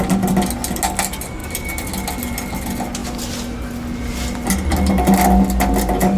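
Light, irregular metallic clicks and taps of small screws being placed and turned by hand into the heating-element flange of an electric geyser (water heater).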